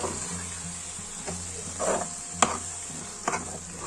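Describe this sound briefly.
A metal spoon stirring and scraping thick masala in a metal kadhai, with a steady sizzle and a few sharp clinks of the spoon against the pan, over a low background hum.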